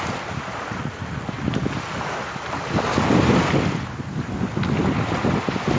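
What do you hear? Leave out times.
Small waves breaking and washing up on a sandy shore.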